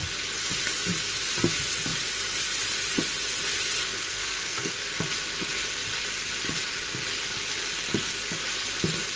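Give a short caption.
Chopped tomatoes and garlic frying in a pan with a steady sizzle.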